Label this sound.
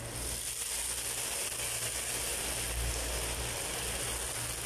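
syrup sizzling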